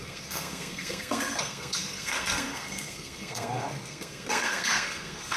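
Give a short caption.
Scattered sharp clinks and knocks at irregular intervals.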